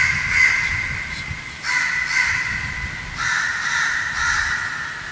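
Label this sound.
bird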